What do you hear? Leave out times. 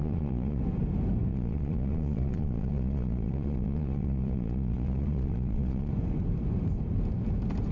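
Inside the cabin of an Airbus A320 rolling down the runway after touchdown: a steady, loud, deep rumble of the engines and the wheels on the runway as the plane slows.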